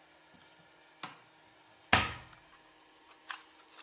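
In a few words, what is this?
cabinet door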